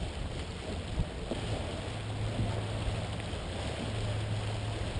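Water rushing and splashing along the hull of a Columbia 30 sailboat under sail, with wind buffeting the microphone. A low steady hum joins about two seconds in.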